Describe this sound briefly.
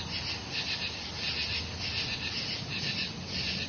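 Summer night insects calling in a steady rhythm of high-pitched pulses, over a low background rumble.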